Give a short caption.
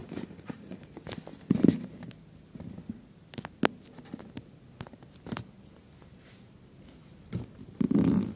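Toy AEG Lavamat washing machine.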